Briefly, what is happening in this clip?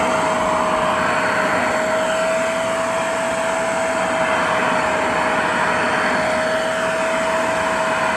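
Portable carpet extractor running on suction alone: its motor holds a steady whine while the hand tool is drawn across a carpeted car floor mat, the suction hiss swelling and fading with each pass.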